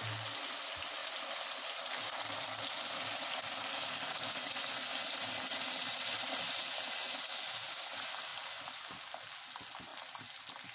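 Water poured from a jug into boneless chicken frying in hot oil and masala in a clay pot, setting off a steady sizzling hiss that fades from about eight and a half seconds in.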